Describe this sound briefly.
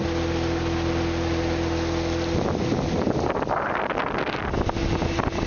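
A 1989 Pro Craft pontoon boat's outboard motor running steadily under way, with wind buffeting the microphone and water rushing past.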